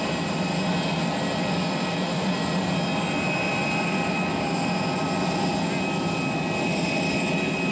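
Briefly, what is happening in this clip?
Jet-turbine noise of a parked airliner running steadily: several high whining tones held over a low rumble, with no change in pitch or level.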